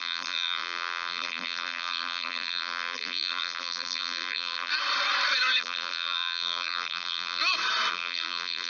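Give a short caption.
Continuous speech from a Spanish-language radio football commentary, thin-sounding with little bass.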